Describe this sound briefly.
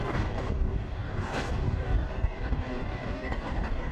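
Intermodal freight train cars rolling past: a steady low rumble of steel wheels on rail with a thin, steady high whine.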